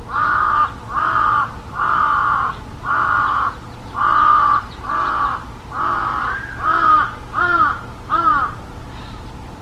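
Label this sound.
crow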